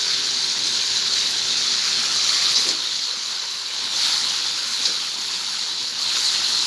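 Kalmi shak (water spinach) sizzling steadily as it fries in hot oil in an aluminium wok, with a few clicks from a metal spatula stirring it.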